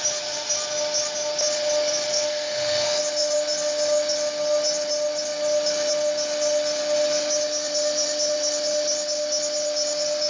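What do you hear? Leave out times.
CNC router spindle running at a steady high whine while its carving bit cuts into a wooden door panel, with a continuous hissing cutting noise over the tone.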